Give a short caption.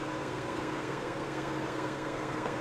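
Steady hum of commercial kitchen appliances and ventilation around a waffle iron, with a few light clicks and clinks of utensils.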